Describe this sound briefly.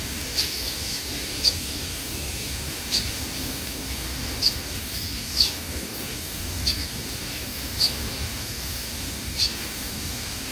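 A small bird chirping.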